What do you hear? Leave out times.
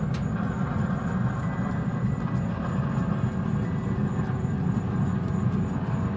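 Grill running with a steady low rumble, with a few faint ticks over it as the fish goes on the grate.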